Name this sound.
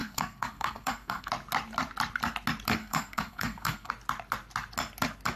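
spoon in bowl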